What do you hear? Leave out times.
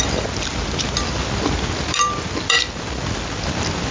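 Metal fork and spoon clinking against a bowl of noodle soup while stirring the noodles.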